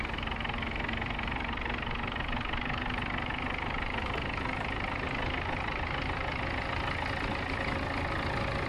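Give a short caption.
Small narrow-gauge locomotive engine running. Its note rises slowly and it grows gradually louder.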